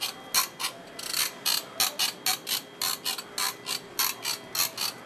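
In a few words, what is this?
clicking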